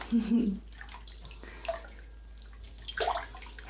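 Shallow bathwater in a bathtub sloshing and dripping as a small wet dog moves about in it, with a brief louder slosh about three seconds in. A woman laughs loudly at the start.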